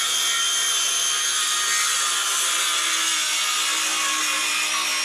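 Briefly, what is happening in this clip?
DeWalt cordless circular saw cutting along the edge of a rough-sawn wooden siding board. A few light knocks come first.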